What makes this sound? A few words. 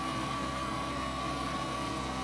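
truck engine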